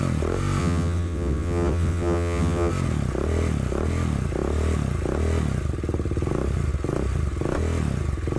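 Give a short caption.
TVS Apache RR 310's single-cylinder engine running through an R9 aftermarket muffler with its dB killer fitted.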